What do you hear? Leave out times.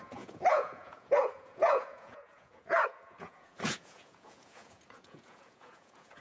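Dogs barking while they play.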